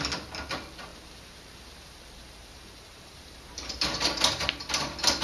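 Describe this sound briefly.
Plastic K'nex domino-stairs ball machine clattering as a ball is tipped down from step to step.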